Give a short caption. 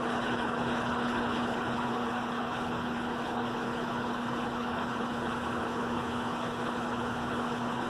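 Steady electrical hum, one unchanging low tone over a faint even hiss.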